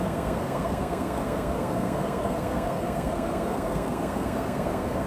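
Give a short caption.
Steady drone of aircraft engines and rushing airflow heard aboard a KC-135R tanker in flight, an even noise with no change in level.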